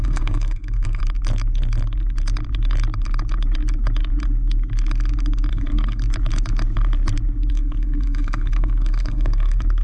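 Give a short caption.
Mountain bike riding over rough dirt singletrack: a constant low rumble of wind and vibration on the microphone, with frequent irregular clicks and rattles from the bike over the trail.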